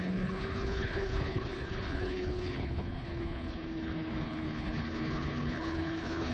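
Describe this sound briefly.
A Yamaha R3's parallel-twin engine pulling steadily at high revs from the rider's seat, with wind noise.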